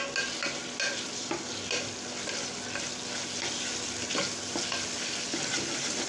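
Metal ladle clinking and scraping against the pot of a pressure cooker while stirring onions and tomatoes frying in oil, over a steady sizzle. The clinks come quickly in the first two seconds, then more sparsely.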